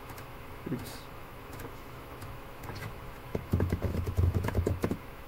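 Typing on a computer keyboard with mouse clicks. Scattered single clicks give way to a quick run of keystrokes in the second half.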